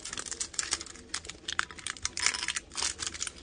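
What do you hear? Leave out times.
Clear plastic shrink-wrap being picked at and peeled off a round metal Pokémon ball tin.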